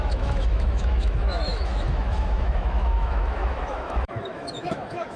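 Basketball game arena sound: a ball dribbling on the hardwood court amid steady crowd noise, with short sharp squeaks. The sound changes abruptly a little over three and a half seconds in, where the low rumble drops away.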